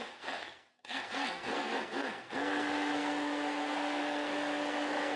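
Handheld electric blender beating an egg, milk and cream mixture in a jug. Its motor pitch wavers up and down about four times a second as it works through the liquid, stops briefly, then runs at one steady pitch from about halfway through.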